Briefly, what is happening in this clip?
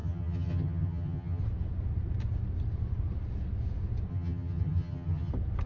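Steady low rumble inside a car's cabin, with scattered light clicks and knocks as a plastic sun visor and its mounting bracket are handled, and a couple of brief rustles.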